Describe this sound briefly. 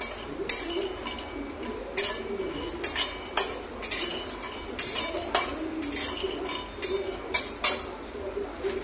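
Metal spatula scraping and clinking against a metal kadai while almonds are stirred in it during dry-roasting.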